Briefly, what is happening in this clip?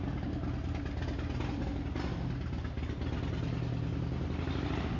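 2009 Harley-Davidson Fat Bob's Twin Cam 96 V-twin running steadily at low speed, loud and low-pitched.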